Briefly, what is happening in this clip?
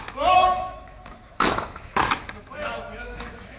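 Frontenis rally.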